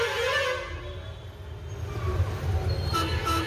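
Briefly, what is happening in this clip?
Vehicle horns honking in a traffic jam over the low rumble of a truck's diesel engine heard inside the cab.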